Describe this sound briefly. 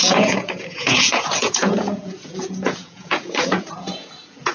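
Paper being handled and folded by hand, rustling and crinkling in short irregular bursts, with bits of a boy's quiet speech.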